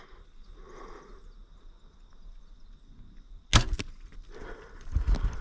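A bow is shot about halfway through, giving a sharp, snapping release of the string. Rustling and low thumps through grass follow it.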